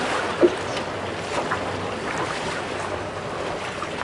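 Sea and boat ambience: water washing along a sailing boat's hull with light wind on the microphone, steady throughout, with one brief knock about half a second in.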